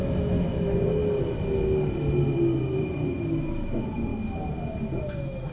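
Electric train braking into a station, heard from inside the carriage: the motor whine falls steadily in pitch as the train slows, over a running rumble, with a steady high-pitched tone on top.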